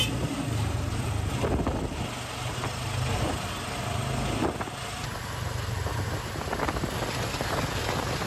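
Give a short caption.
Motor vehicle running steadily with a low engine rumble and road noise, heard from inside the vehicle.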